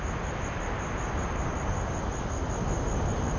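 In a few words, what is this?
insects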